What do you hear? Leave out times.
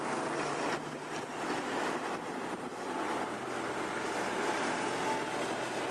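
Diesel farm tractors driving past one after another, engines running steadily.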